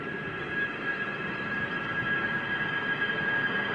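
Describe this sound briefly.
B-2 Spirit's General Electric F118 turbofan engines whining steadily with several high tones while the bomber is on the runway.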